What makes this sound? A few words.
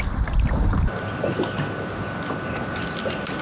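fishing reel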